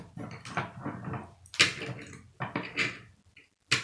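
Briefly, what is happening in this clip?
Plastic K'nex rods and connectors clicking and clattering as hands handle them and snap them together, with a few sharp snaps.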